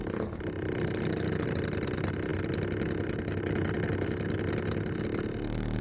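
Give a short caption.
Several motorcycle engines idling and running at walking pace in slow, stop-and-go traffic, a dense, uneven engine sound.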